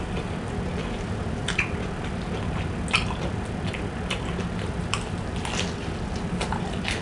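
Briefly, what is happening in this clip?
A person eating fried chicken and chicken pot pie, with soft chewing and biting and scattered light clicks of a fork against the pot pie bowl. A faint low steady hum runs underneath.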